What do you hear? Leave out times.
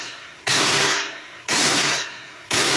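Sledgehammer striking a black plastic car panel lying on a steel table.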